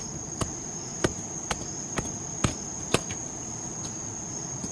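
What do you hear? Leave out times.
Insects keep up a continuous high-pitched drone.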